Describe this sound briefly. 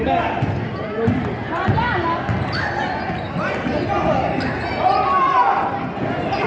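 A basketball bouncing on a gym's hardwood floor during game play, with players' and spectators' voices calling out. The sound echoes in the large gym.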